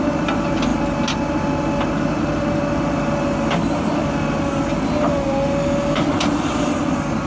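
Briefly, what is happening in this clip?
JCB 3DX backhoe loader's diesel engine running steadily under digging load, with a constant hum and whine. Occasional sharp knocks come from the bucket and arm as the backhoe digs.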